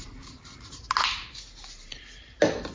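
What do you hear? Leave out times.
Small plastic bottles of acrylic craft paint being handled, with faint rustling and three sharp clicks or knocks.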